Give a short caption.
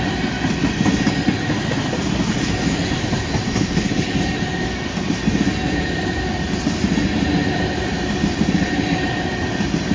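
Tank cars of a freight oil train rolling past close by in a steady, loud rumble, their steel wheels clacking over the rail joints. A faint thin high tone runs through the whole passage.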